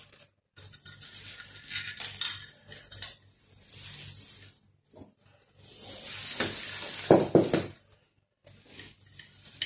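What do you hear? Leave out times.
Rustling of artificial Christmas tree branches and light clinks of ornaments as they are pushed and rearranged by hand, in uneven bursts.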